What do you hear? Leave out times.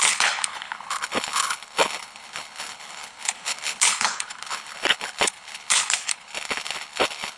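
Daisy Model 74 CO2 BB rifle firing.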